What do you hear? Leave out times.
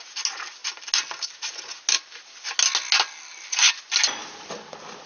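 A brittle crust of sublimed ammonium chloride crystals being broken and scraped off the inside of a glass bowl: many small, irregular crackles, scrapes and clicks of crystal on glass.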